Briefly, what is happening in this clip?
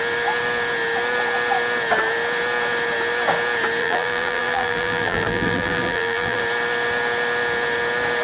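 A power tool running steadily with a constant whine. Its pitch dips slightly now and then, as if under load.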